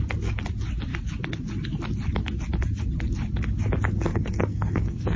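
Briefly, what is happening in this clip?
Mother cat chewing and eating the placenta after giving birth: faint, rapid, irregular wet clicks and smacks of chewing.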